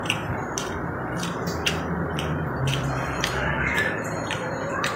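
Close-miked chewing of a battered, fried Korean pepper: scattered soft crunchy clicks, about a dozen, over a faint steady low hum.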